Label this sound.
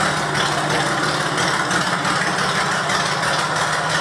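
motorcycle engine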